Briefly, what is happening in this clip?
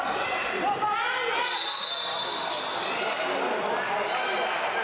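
A basketball is dribbled on a hardwood gym floor amid continual overlapping shouting from players and spectators, which echoes in the gym.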